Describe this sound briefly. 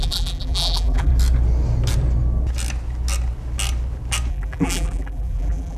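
Scattered metal clicks and clinks of a valve spring compressor tool being positioned and adjusted on the exposed valvetrain of a BMW N62 V8 cylinder head.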